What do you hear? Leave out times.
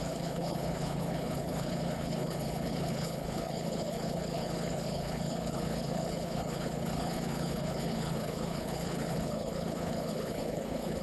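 Barreto tracked stump grinder's gasoline engine running steadily at a constant speed.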